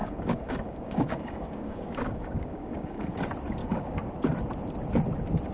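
Outdoor wind and water noise: a steady low rumble with scattered small irregular clicks and knocks.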